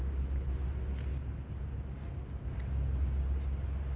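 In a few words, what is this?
traffic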